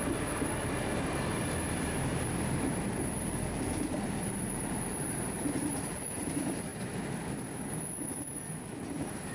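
A rolling-highway freight train's low-floor wagons, loaded with lorries, rolling past close by: a steady rumble and rattle of wheels on rail, with a thin high-pitched wheel squeal over it.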